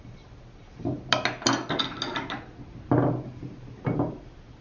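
A quick run of clinks and knocks from hard objects being handled, lasting about a second and a half. Two shorter, duller sounds follow about a second apart.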